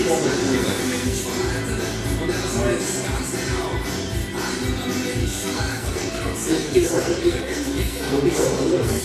jahnstub'n, jahnstr. 37, 6020 innsbruck
27 December 2012, ~18:00